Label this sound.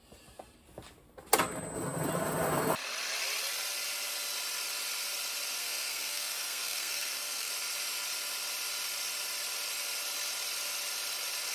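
milling machine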